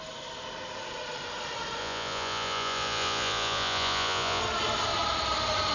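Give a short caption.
Bengaluru Namma Metro train's electric traction drive whining over a low rumble, the pitch falling as it slows into the platform.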